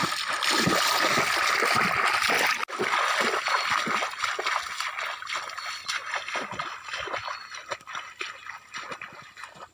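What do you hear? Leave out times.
Footsteps wading through shallow water.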